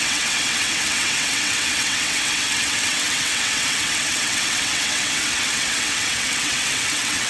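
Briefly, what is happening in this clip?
Large band sawmill running, its blade cutting lengthwise through a log on the carriage: a steady, unbroken mechanical noise with a strong hiss.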